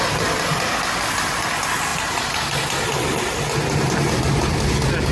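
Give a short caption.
Fire hose spraying water onto a burning car, a steady hiss, over a fire engine's engine running.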